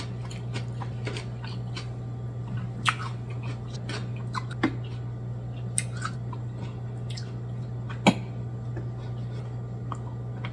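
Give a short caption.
Close-miked chewing and mouth sounds of someone eating steamed black mussels and rice by hand, with scattered sharp clicks and a low steady hum beneath.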